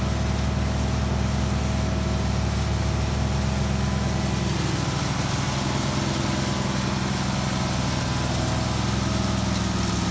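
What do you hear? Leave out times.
Engine of a stable-cleaning vacuum machine running steadily under constant load.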